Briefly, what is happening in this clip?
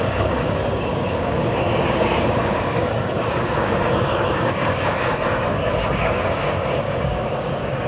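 Handheld gas torch burning with a steady, unbroken rushing noise as its flame is played over cheese-topped pizzas in clay cups.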